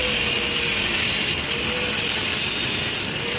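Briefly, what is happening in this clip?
Air blower on a charcoal forge running with a steady rush, fanning the fire.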